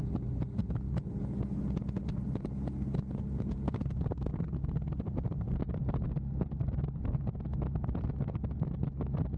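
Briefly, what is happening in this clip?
Royal Enfield Scram 411 single-cylinder motorcycle engine running at road speed, its pitch shifting a few times with throttle and gear changes, with wind buffeting the microphone.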